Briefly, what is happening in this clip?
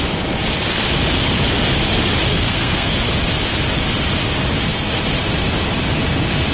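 Loud, steady rushing hiss of air and electric-motor noise from a Mini Skywalker FPV foam plane in flight, picked up by its onboard camera, with a faint steady whine underneath.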